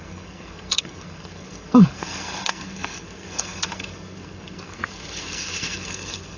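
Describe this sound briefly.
Close-up open-mouthed chewing and smacking of a fish sub on a soft roll, with scattered wet lip and mouth clicks.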